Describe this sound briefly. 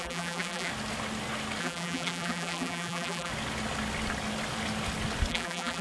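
Diesel train running: a steady low engine hum over an even rushing rumble.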